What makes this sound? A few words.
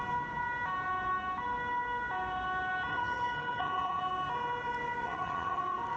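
ambulance siren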